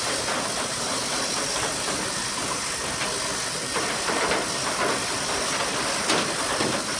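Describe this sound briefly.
A steady hiss of noise, strongest in the high end.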